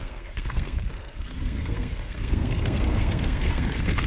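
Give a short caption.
Mountain bike riding fast down dirt singletrack: wind buffeting the camera microphone over the hiss of knobby tyres on dirt, with the bike rattling and clicking over bumps.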